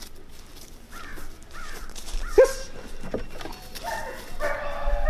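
A dog barking and yelping a few times in short calls, then a longer drawn-out call near the end.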